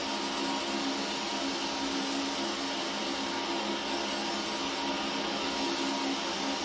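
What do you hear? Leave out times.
Fiber laser engraver running as it engraves a steel sledgehammer head: a steady whirring buzz with a few constant hum tones, unchanging in level.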